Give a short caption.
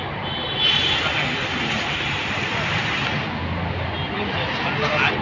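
Steady road noise from a moving vehicle.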